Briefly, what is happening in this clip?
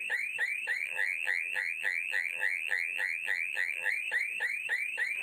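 Car alarm sounding with a rapid, unbroken warble.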